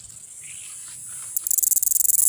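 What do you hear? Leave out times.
Cricket (jhingur) calling.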